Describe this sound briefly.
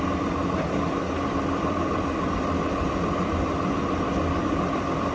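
Farm tractor's diesel engine running steadily, with a steady whine over the low engine note.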